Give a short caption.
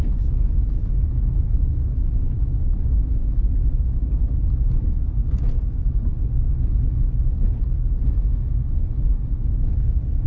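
Steady low rumble of a car being driven, engine and road noise with no other distinct event.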